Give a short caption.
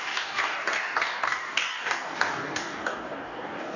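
A small audience clapping.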